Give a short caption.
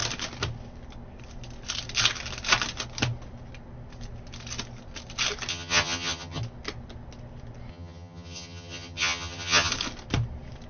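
Foil trading-card pack wrappers crinkling and tearing.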